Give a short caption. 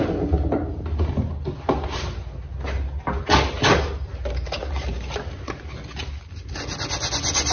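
A hand file rasping back and forth across the wooden wedge and handle end, trimming them flush with the top of a double-bit axe head's eye.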